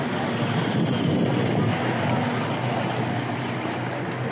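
Street traffic: a small motor vehicle's engine running as it drives past close by, loudest between about one and two seconds in.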